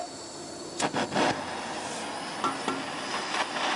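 Hand-held propane torch being lit and set in place: a few sharp clicks and clanks about a second in, then the steady hiss of the burning gas, which grows louder near the end as the flame heats a seized brake bleeder.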